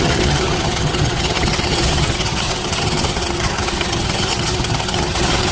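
Flux-cored arc welding on carbon steel plate: the arc crackles and sizzles steadily as the torch runs a bead.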